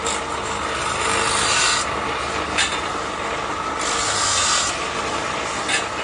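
Motor-driven grinding wheel running on steel handlebar tubes, its steady hiss rising into loud grinding bursts of a second or two as tube ends are pressed against it, with a few sharp metallic clicks.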